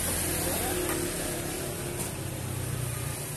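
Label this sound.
traffic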